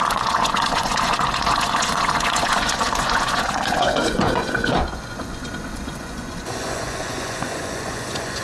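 Thick curry bubbling and spitting in a pot as it simmers, stirred with a wooden spoon. A little past the middle there are a few clinks as a glass lid goes onto the pot, and after that the sound is quieter.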